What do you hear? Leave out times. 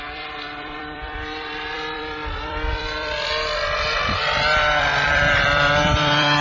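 Two-stroke O.S. Max .50 glow engine of a radio-controlled Extra 300S model plane droning in flight.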